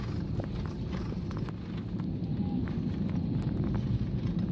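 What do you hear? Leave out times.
Airliner cabin noise during touchdown and landing roll: a loud, steady low rumble from the wheels and engines.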